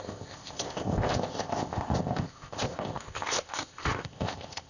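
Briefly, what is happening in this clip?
Gift-wrapping paper crinkling and rustling in irregular crackles and clicks as it is cut, folded and taped around boxes.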